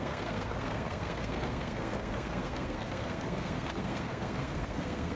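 Airboat's engine and large air propeller running loudly and steadily as the boat skims across marsh water, with wind buffeting the microphone.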